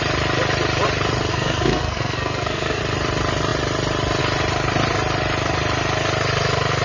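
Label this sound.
minibike engine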